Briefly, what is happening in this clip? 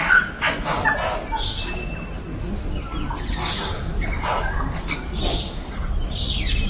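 Tui singing: a run of varied short notes, chirps and sharp clicks, high and low mixed, in phrases with brief gaps between them.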